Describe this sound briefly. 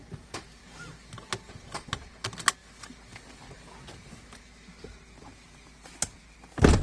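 Scattered clicks and knocks of handling inside a car.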